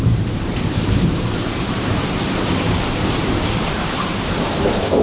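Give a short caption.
Steady rain falling.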